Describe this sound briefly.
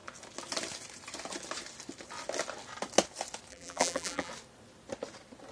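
Cardboard blind box handled and opened, and the foil bag inside crinkled and torn open, in irregular crackly bursts with a few sharp clicks.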